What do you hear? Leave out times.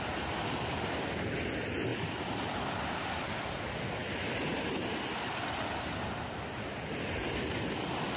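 Small waves breaking and washing up a sandy beach.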